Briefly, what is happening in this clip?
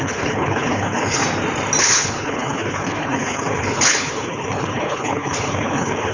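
Electric two-drum es puter machine running: a steady motor hum as the stainless churn drums turn in crushed ice.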